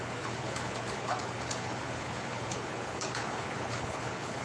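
Scattered light clicks and taps of a screwdriver and metal parts as the stock screws of a Marlin Model 795 rifle are driven in, over a steady hiss. The sharpest click comes near the end.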